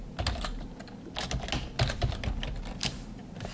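Typing on a computer keyboard: a quick run of key clicks, a short pause, then a second run.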